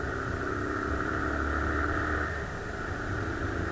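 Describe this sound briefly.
Bashan 250 quad bike's engine under way and accelerating, its pitch rising steadily.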